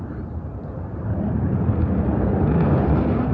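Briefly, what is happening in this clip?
Jet fighters flying past overhead.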